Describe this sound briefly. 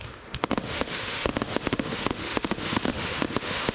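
Fireworks display: a continuous barrage of aerial shells and ground-launched fireworks bursting in rapid, overlapping bangs.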